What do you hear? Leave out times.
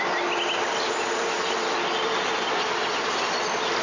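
Distant passenger train hauled by an EP08 electric locomotive approaching along the track.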